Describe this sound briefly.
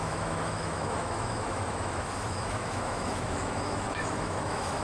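Steady high-pitched trilling of insects.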